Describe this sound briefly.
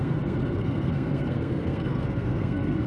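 Steady cabin noise inside a Boeing 737-900 airliner on approach, heard from a window seat over the wing: its CFM56-7B engines and the airflow make an unbroken, mostly deep noise, with a few faint steady whine tones above it.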